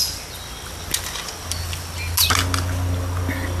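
Sharp metallic clicks of a Bersa Thunder .22 LR pistol being handled to clear a malfunction, one at the start and one about a second in. Past the halfway point a steady low hum sets in.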